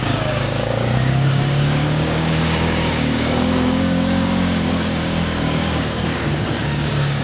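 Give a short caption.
Arctic Cat 400 4x4 ATV engine running in low range.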